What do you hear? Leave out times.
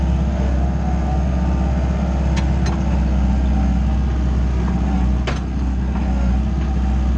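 Wacker Neuson 901s skid steer loader's 50 kW diesel engine running hard as the machine drives over rough dirt, heard from the operator's cab, with a whine that rises and falls.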